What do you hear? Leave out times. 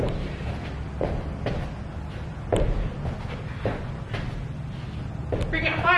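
Irregular thuds and taps of burpees being done on a floor, as hands and feet land, over a low steady hum.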